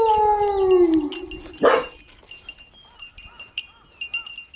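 Young Shikoku dog whining on the leash: one long, drawn-out whine that holds its pitch, then falls and fades out about a second in. A single sharp knock follows about one and a half seconds in, with faint bell-like tinkling throughout.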